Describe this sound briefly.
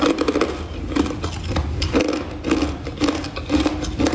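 Hard ice chunks being crunched and chewed close to the microphone: a dense run of crisp cracks and crunches in a steady chewing rhythm.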